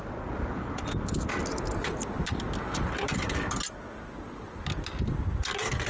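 Metal push-buttons on a parking pay station's keypad clicking as a stall number is keyed in, then coins fed into the coin slot clinking down inside the machine near the end.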